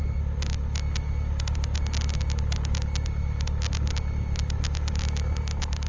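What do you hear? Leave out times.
Cessna Skyhawk's piston engine running steadily at low power on the ground, propeller turning, heard from inside the cockpit as a steady low hum. Frequent irregular crackling clicks run over it.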